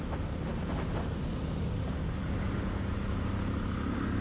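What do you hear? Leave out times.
Benelli TNT 25's single-cylinder engine running steadily while the motorcycle is ridden, with wind noise on the microphone.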